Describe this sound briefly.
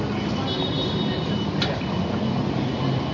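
Steady city street noise: a continuous low rumble of traffic and engines.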